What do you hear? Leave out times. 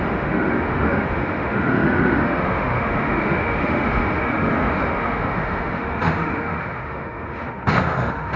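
Electric motor and propeller of an RC Super Cub running, with wind rushing over an underwing camera.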